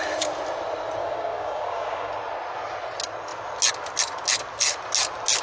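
Ratchet with a 10 mm socket tightening a car dashboard bolt. About three seconds in, a run of sharp pawl clicks starts, about three a second, over steady background construction noise.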